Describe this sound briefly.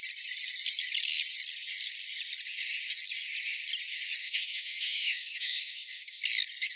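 Dense, high-pitched twittering of an edible-nest swiftlet colony, the kind of swiftlet call sound (suara panggil) played in swiftlet houses to lure birds.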